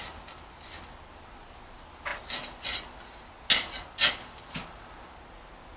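Handling noises: a run of short scrapes and clinks in the middle, the loudest two close together, as a glass bottle is picked up.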